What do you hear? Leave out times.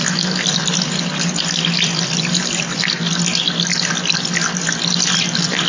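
Small pond waterfall trickling and splattering over a rock: a faint, steady patter of water with many small drips.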